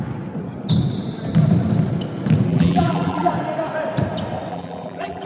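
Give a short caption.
Basketball dribbling and bouncing on a wooden gym floor, with indistinct players' voices and shouts in a large, echoing hall.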